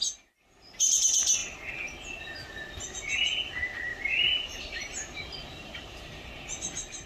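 Great tits calling: short bursts of rapid, high chirping, typical of fledglings begging, with the loudest burst about a second in and a few lower, arched notes a few seconds later. The sound cuts out briefly about half a second in.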